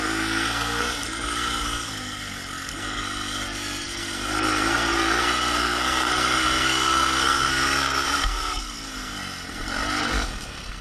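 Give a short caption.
Single-cylinder four-stroke Honda trail bike engine on the move, revving up and easing off several times over a grassy dirt trail. A couple of sharp knocks and rattles come from the bike over bumps.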